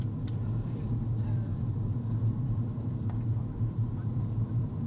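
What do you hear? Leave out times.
Airbus A330-200 cabin noise from a window seat over the wing during the landing approach: the engines and rushing airflow make a loud, steady, deep rumble, with a faint steady high tone above it.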